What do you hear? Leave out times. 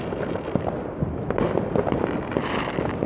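Fireworks display going off: an irregular, faint scatter of pops and cracks.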